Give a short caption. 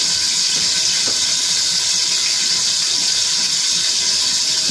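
Steady hiss from a gas stove with a covered wok of pinakbet cooking on the flame, with a few faint knocks.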